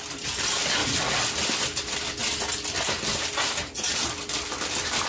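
Aluminium foil crinkling and crackling in irregular bursts as it is folded over a food packet by hand.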